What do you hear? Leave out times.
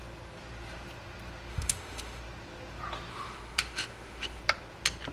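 Hammer tapping a screwdriver wedged into the seam of a 110cc single-cylinder engine's crankcase to wedge the case halves apart.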